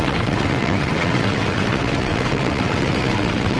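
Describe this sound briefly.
Heavy road-paving machinery running steadily.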